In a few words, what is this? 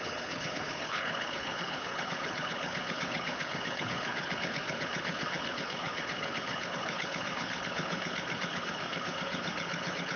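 lathe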